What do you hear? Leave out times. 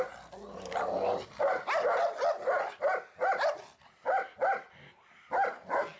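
A black Labrador and a white Maremma sheepdog growling and barking at each other in an aggressive confrontation. A low growl opens it.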